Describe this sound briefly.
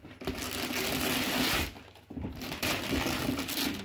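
Wrapping paper being torn and crumpled as a present is unwrapped, in several irregular rustling bursts.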